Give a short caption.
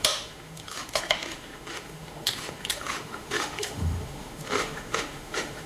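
A person eating fresh cucumber salad: crisp bites and chewing, with a metal fork clinking and scraping on a china plate.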